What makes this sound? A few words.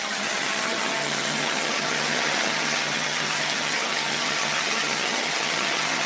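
propeller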